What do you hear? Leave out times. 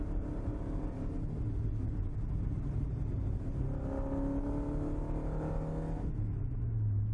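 Toyota AE86's 4A-GE twin-cam four-cylinder, heard from inside the cabin on the road.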